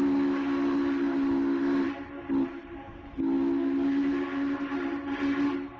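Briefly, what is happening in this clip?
1944 steam locomotive's whistle sounding several notes at once, with steam hiss: a long blast, a short toot and another long blast, closing the long-long-short-long pattern of a grade-crossing signal. After the last blast only a fainter hiss is left.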